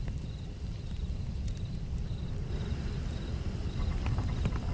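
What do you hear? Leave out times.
Night-time outdoor ambience of crickets chirping steadily over a crackling campfire, with a low rumble underneath.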